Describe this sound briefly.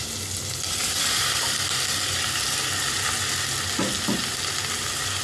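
Diced onions sizzling in a stainless steel pot while a wooden spatula stirs them, with scattered clicks and scrapes of the spatula against the pot.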